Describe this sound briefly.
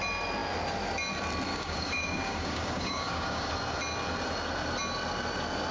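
Union Pacific SD40N diesel locomotives running, their turbocharged EMD 645 engines giving a steady deep rumble. Several high whining tones sit over it and drift slowly up and down in pitch.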